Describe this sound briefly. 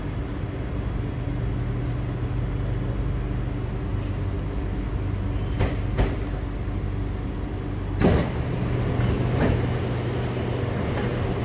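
Inside an SMRT C751B metro train with PMSM traction, a steady running hum as it pulls into a station and stands.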